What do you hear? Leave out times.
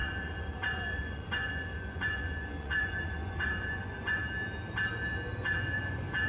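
Commuter train at a station: a diesel locomotive's low, steady rumble.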